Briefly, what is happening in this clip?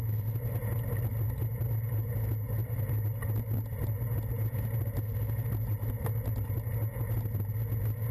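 Loud, steady low rumble of riding a bicycle along a wet paved path: wind and road vibration picked up through a handlebar-mounted GoPro in its housing.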